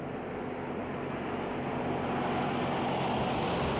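2M62U twin-section diesel locomotive's two-stroke V12 engines running with a steady drone under load as they pull a freight train, with a rushing rolling noise swelling toward the end.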